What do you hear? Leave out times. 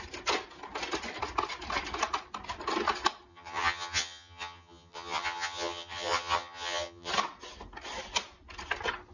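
Plastic toy fire truck handled in a cardboard box: irregular clicks, knocks and rubbing of hard plastic parts as the ladder is moved, with rustling of packing in between.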